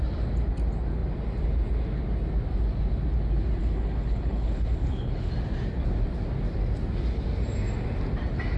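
Freight cars rolling across steel railroad bridges: a steady low rumble.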